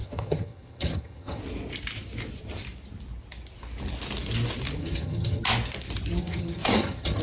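Soft rustling and handling of gloved hands on exam-table paper, with two sharp clicks about five and a half and six and a half seconds in. The louder first click is the spring-loaded finger-prick lancet firing for a blood test.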